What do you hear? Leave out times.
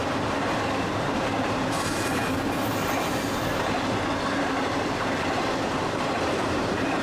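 Intermodal freight train of truck trailers on flatcars rolling past: a steady rumble and clatter of steel wheels on rail, with a few brief high wheel squeals here and there.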